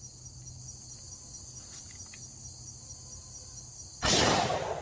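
A single shot from a Stevens 301 single-shot .410 shotgun loaded with a 3-inch shell: a sudden loud blast about four seconds in that rings and fades over most of a second. Before it, a steady high insect chorus.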